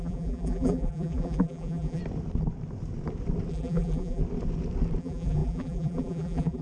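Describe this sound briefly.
Mountain bike ridden over dirt and gravel, heard from a camera on the bike: a continuous low rumble of tyres and wind on the microphone, with frequent sharp rattles and clicks as the bike crosses rough ground.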